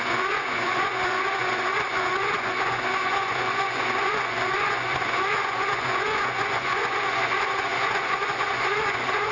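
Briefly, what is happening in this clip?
Unlimited hydroplane's turbine engine running at racing speed, heard from the onboard camera. It makes a loud, steady noise with a whine that wavers slightly in pitch, mixed with the rush of wind and spray.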